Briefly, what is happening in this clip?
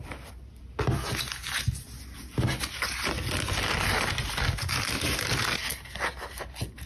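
Kraft cardboard and paper being handled. A cardboard pillow box rustles and clicks sharply as it is folded.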